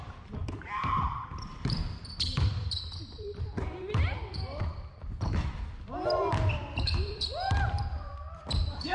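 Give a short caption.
Basketballs bouncing on a sports-hall floor in sharp, repeated strikes, under many children's overlapping excited shouts and calls, all echoing in a large gym.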